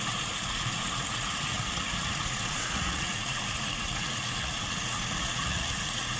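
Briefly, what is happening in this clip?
Small creek running over rock cascades.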